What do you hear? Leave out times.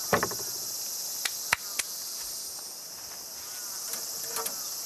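A steady, high-pitched chorus of insects, with scattered short knocks and clatters from a wooden panel and a metal bar clamp being handled.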